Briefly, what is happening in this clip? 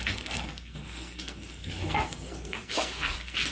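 Scattered faint rustling and clicking, with a few soft dog sounds from a Siberian husky.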